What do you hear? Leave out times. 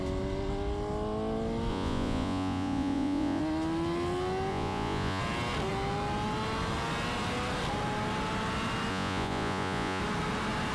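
BMW S1000RR inline-four engine, fitted with BTMOTO Stage 2 velocity stacks and intake flapper delete, accelerating hard through the gears.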